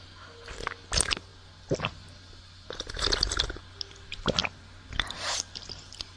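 Close-up wet mouth sounds of ear-licking ASMR: licking and lip smacks right at the microphone, coming as irregular sharp clicks and short wet bursts.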